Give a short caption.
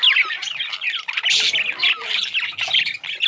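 A flock of budgerigars chattering, with dense, continuous high chirps and squawks. A few bursts of low noise cut in.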